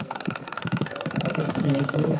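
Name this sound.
horse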